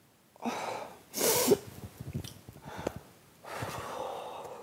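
A woman breathing heavily and audibly while upset: three loud breaths, the last one long, with a few small clicks between them.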